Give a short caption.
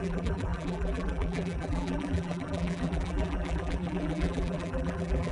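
Engine-driven sugarcane crusher running steadily as cane stalks are fed between its rollers: a rapid, even mechanical chugging over a low hum.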